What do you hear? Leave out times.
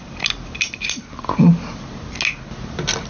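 Irregular sharp metallic clicks and clinks of small steel parts being handled and fitted by hand.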